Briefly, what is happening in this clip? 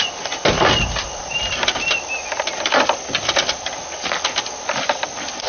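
A few scattered knocks and clacks.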